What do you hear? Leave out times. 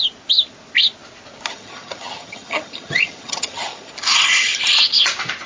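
Budgerigar chattering, with talk-like chatter among quick chirps and short rising whistles.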